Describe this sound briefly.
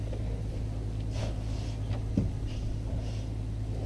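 African elephant bull's trunk scraping and rustling over sand and against the ground-level camera as it feeds on fallen fruit. Scattered short scrapes and crackles run through.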